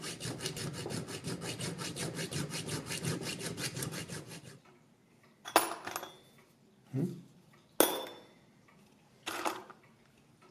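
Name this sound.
file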